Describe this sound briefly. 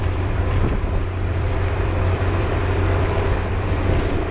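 Bus engine droning steadily with road noise as the bus drives along, and a few sharp rattling clicks from the bus.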